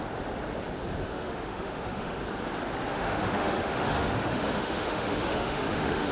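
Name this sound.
ocean waves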